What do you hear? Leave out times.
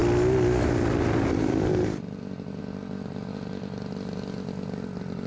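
Honda Z50 mini bike's small single-cylinder four-stroke engine running under way.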